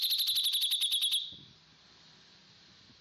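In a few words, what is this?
bulbul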